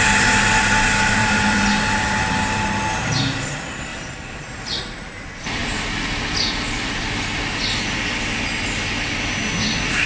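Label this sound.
wood lathe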